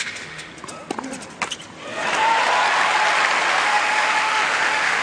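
Tennis ball struck back and forth with racquets, a few sharp hits in the first two seconds, then the arena crowd breaks into loud applause as the point is won, which cuts off suddenly at the end.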